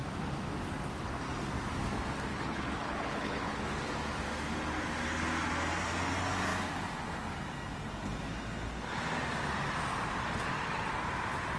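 Street traffic noise: passing vehicles' engines and tyres, with a low, steady engine hum that fades out about six and a half seconds in.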